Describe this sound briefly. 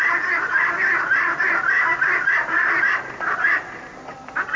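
A flock of farmyard fowl calling in a dense, rapid chatter of short honking calls.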